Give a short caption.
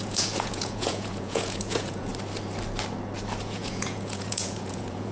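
Pink fizz slime made with plastic fake snow being squeezed and stretched by hand, giving scattered crunchy crackles and pops over a low steady hum.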